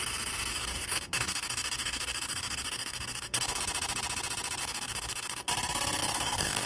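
Laser engraver marking the inside of a metal ring: a steady, high-pitched buzz that breaks off briefly and changes pitch every two seconds or so as each new section of the engraving starts.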